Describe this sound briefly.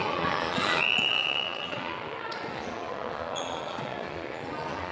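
A basketball being dribbled on a hardwood gym floor, amid shouts and chatter from players and spectators that echo around a large gym. Two short high-pitched squeaks cut through.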